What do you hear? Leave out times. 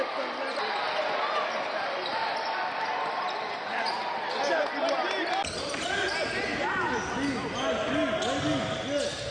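Game sound from indoor basketball: a ball dribbling and bouncing on a hardwood court amid the shouts and chatter of players and spectators, changing abruptly at the edits between clips.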